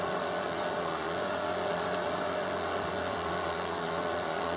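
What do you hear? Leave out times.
Outboard motor of a motorboat running steadily at cruising speed.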